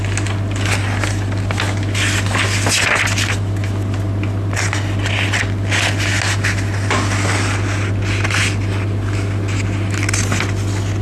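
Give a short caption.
Glossy pages of a thick recipe booklet being turned and handled: scattered paper rustles and light taps.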